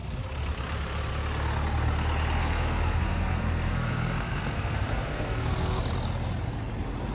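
Passenger jeepney's engine running as it drives past close by: a steady low rumble, with engine and road noise swelling over the middle few seconds and easing off toward the end.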